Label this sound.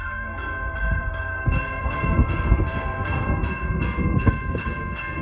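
train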